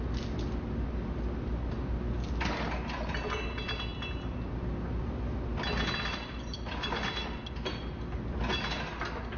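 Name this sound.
forklift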